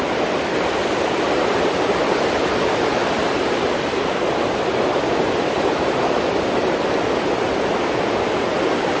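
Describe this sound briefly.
Surf washing onto a beach, heard as a steady, even rush of noise with no break.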